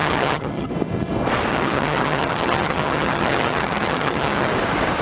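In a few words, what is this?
wind noise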